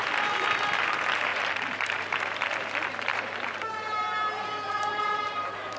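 Scattered applause and indistinct voices from a small football crowd at the end of a match. About three and a half seconds in, a steady pitched tone holds for about two seconds over the clapping.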